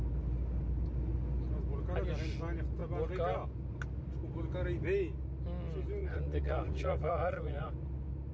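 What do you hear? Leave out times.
Steady low rumble heard from inside a vehicle's cab as it drives through a strong sandstorm.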